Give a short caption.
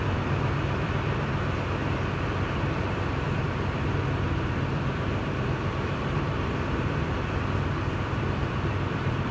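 A steady low drone of a running machine, unchanging in pitch.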